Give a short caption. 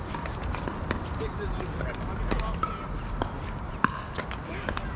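Pickleball paddles hitting a plastic ball: a run of sharp, irregular pops through the rally, some from neighbouring courts, with faint distant voices behind.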